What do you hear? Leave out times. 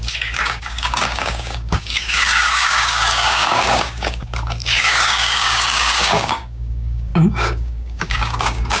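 A thin coloured film crackling as it is peeled off the inside of a square bowl with tweezers, in a series of long pulls. A steady low hum runs underneath.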